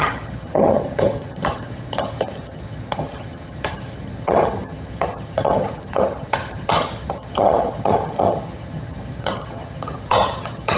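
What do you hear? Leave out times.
A metal spoon scraping and knocking inside a plastic blender cup, digging out thick blended paste.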